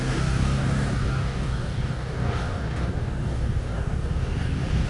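Busy street ambience: a steady low rumble of passing cars and motor scooters.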